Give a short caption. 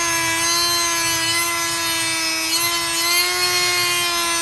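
Single-speed Dremel rotary tool with a cutoff wheel cutting through a metal chassis cross member: a loud motor whine with a grinding hiss, its pitch sagging and wavering as the wheel bites.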